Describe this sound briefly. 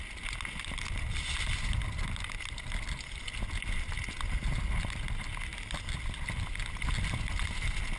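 Mountain bike riding fast down a wet, loose-stone trail: tyres crunching over gravel and the bike rattling and clattering over rocks in a string of sharp knocks, with a steady wind rumble on the microphone.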